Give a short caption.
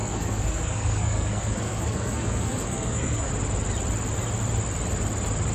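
Insects in the surrounding tropical forest keep up a steady, unbroken high-pitched chorus, over a low steady hum.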